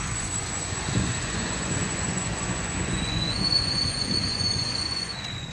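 Steady road and engine rumble of a moving vehicle, with thin, steady high-pitched squealing tones above it that jump to a new set of pitches about three seconds in and stop shortly before the end.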